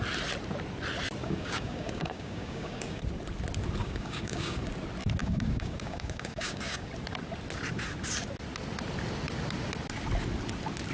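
Knife shaving strips off a crisp green mango: irregular short scraping strokes with sharp clicks, and one duller knock a little over five seconds in.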